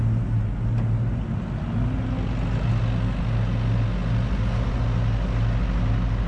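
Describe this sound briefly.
Diesel engine of a JCB telehandler loader running steadily while it works its hydraulic arm, scooping silage and lifting it into a feed mixer wagon.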